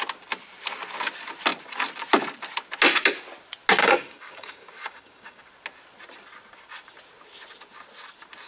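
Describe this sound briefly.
A 3/8-inch-drive ratchet with a 10 mm socket clicking in quick runs as the bolt holding a plastic coolant overflow tank is worked loose.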